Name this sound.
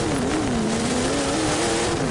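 car engine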